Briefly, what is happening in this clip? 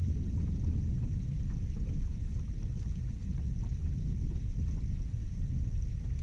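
Wind buffeting the microphone: a loud, steady low rumble that swells and dips with the gusts.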